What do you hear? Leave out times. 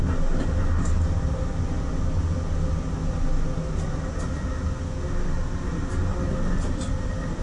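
Sporveien SL95 tram running along its line: a steady rumble of wheels on rails, broken by a few sharp clicks.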